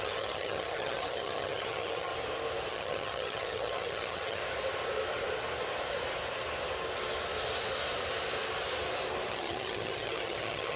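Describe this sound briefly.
Several O-gauge model trains running at once: a steady clatter of metal wheels rolling over the track, mixed with the whir of their motors.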